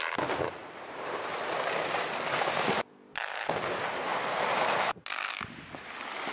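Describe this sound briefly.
Explosive rock blasting on a highway cut slope: the blasts and the rush of shattered rock and debris falling, in several separate stretches that each cut off abruptly.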